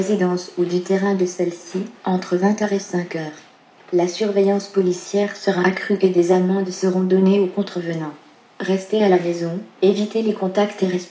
Recording of the Québec Alert Ready – Emergency Alert for the January 9th, 2021, home curfew. Both English and French versions are recorded.
Québec, Canada, 9 January 2021